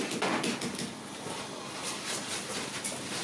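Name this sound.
scrubbing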